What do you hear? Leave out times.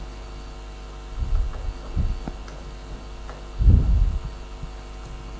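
Steady electrical mains hum, with a few dull knocks and rustles as wires and a plastic terminal connector are handled on a table.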